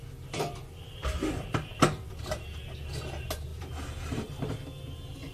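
Kitchen clatter: a string of knocks and clinks of metal cookware and utensils, the loudest about two seconds in, over a steady low hum.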